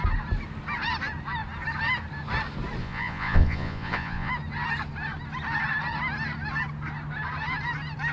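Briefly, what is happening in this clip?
A large flock of snow geese calling overhead: a dense, unbroken chorus of overlapping high honks and yelps.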